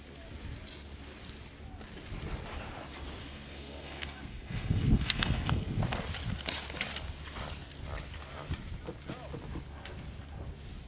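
Skis scraping and chattering over hard-packed moguls, loudest about five seconds in with a burst of low rumble and sharp clicks as the skier passes close.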